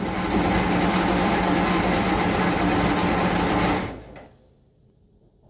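Electric starter cranking the Rolls-Royce B81 straight-eight engine with a steady rhythmic whirr for about four seconds without it catching, then stopping.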